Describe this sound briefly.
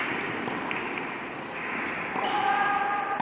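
Tennis ball bouncing and being struck on an indoor hard court: a few sharp, separate pops that echo around the large hall.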